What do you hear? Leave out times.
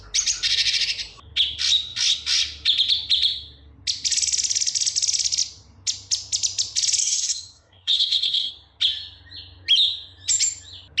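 Cucak cungkok leafbird singing: a continuous run of fast, scratchy chattering phrases alternating with short clear whistled notes and quick downward slurs, with brief pauses between phrases.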